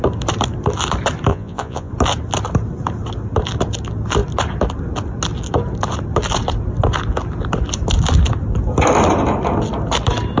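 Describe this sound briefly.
A basketball juggled with the feet: quick, irregular taps of the ball on the shoes and on the asphalt court, over a low steady rumble.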